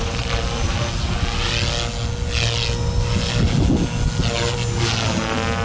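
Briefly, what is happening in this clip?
Align T-REX 450L electric RC helicopter flying aerobatics: the KDE450FX motor and rotor head give a steady whine held at a governed 3,500 rpm.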